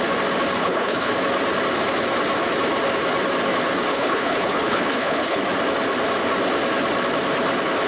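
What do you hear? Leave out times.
Large Monarch engine lathe running steadily under power.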